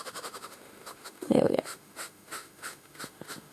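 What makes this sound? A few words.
tissue dabbing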